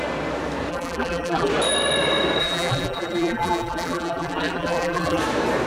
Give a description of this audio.
Hamburg, St.Pauli ALter Elbtunnel, a short walk downstairs, a few steps into the tunnel, then back and up with one of the larger elevators, (Sony PCM D50, Primo EM272)